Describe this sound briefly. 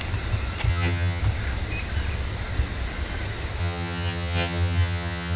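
Cicadas chirring steadily, a high-pitched pulsing drone, over a low rumble of wind on the microphone with a few soft thumps and faint clicks.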